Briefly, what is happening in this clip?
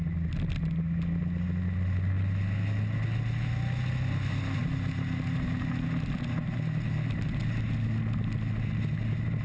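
Motorcycle engine running steadily while riding through bends, its pitch rising and falling slowly with the throttle, over rough wind noise on the microphone.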